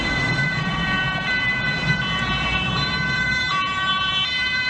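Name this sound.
ambulance siren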